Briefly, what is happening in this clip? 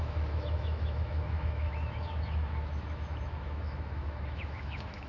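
Wind buffeting the microphone.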